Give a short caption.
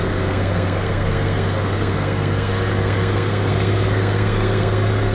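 IHC 1255 tractor's diesel engine pulling on the road, heard from the driver's seat.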